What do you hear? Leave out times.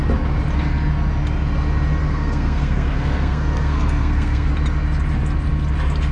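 Semi truck's diesel engine idling steadily.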